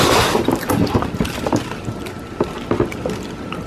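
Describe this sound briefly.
Handling of a cardboard gift box and tissue paper.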